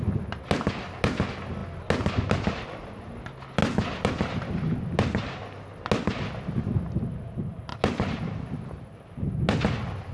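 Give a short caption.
Aerial fireworks shells bursting.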